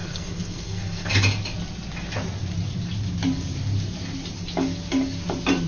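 Wooden spatula stirring and scraping whole spices (fenugreek, cumin, black pepper, cloves, cardamom) as they roast in an aluminium kadai, with a light sizzle and scattered sharp scrapes, over a low steady hum.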